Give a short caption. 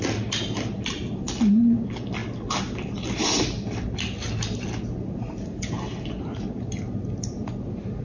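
Close-up chewing of crisp raw vegetables and fresh herbs.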